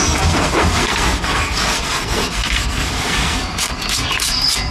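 Scrubbing at the track of a sliding glass door frame with a small hand tool: scratchy rubbing with a few sharper scrapes, over a low steady rumble.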